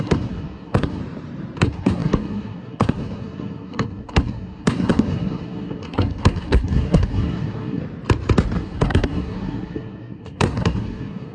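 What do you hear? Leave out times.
Aerial fireworks bursting in quick succession: many sharp bangs one after another over a low rumble.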